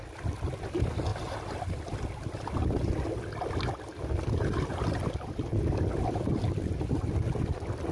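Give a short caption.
Wind blowing on the microphone in uneven gusts, with small waves lapping against the shoreline rocks.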